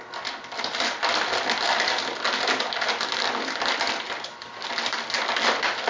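Clear plastic vacuum-bag film crinkling and crackling irregularly as it is handled and pressed by hand over a resin lay-up.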